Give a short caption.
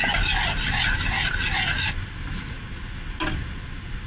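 A metal spoon clinking a few times against a glass jar and a saucepan.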